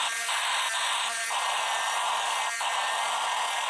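Small electric motor and plastic gears of a battery-powered crawling toy firefighter figure whirring and grinding loudly as it crawls, with short breaks in the sound several times.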